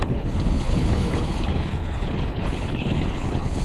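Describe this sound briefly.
Wind rushing over a motorcycle-mounted microphone, mixed with the steady low sound of motorcycle engines and tyres on the road while riding.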